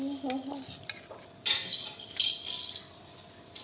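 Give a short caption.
A metal fork clinking and scraping against a dish as a toddler eats noodles, a few sharp clinks spread through, with short vocal sounds from the child.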